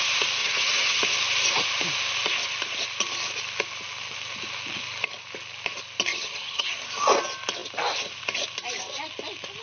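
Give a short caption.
Spice paste frying in hot oil in a kadai.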